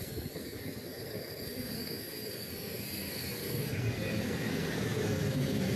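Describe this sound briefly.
Push-pull passenger train passing close at speed.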